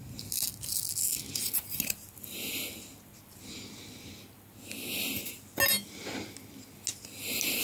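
Hand-work noises on a bassoon reed blank: scratchy rustling of the cane and tools in the first two seconds, then a loud click just before six seconds and a sharper tick about a second later, with soft hissy swells in between.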